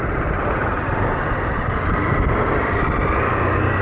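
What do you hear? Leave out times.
Honda motorcycle engine running steadily while riding along a dirt road.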